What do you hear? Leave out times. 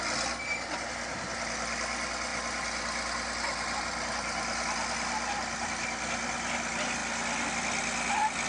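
Vintage crawler bulldozer's diesel engine running steadily as the machine pushes soil with its blade.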